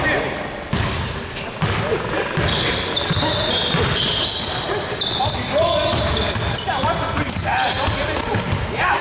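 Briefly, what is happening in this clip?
Basketball game play in a gymnasium: a ball bouncing on the hardwood floor amid players' voices calling out, echoing in the large hall.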